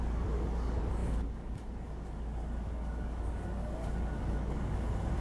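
Tokyo Metro 02 series subway train (Toshiba IGBT-VVVF unrenewed car) running, heard from inside the car: a steady loud rumble of wheels and running gear on the track, easing slightly after about a second and a half. From about halfway, a faint thin whine of the inverter and motors comes in and slowly rises in pitch.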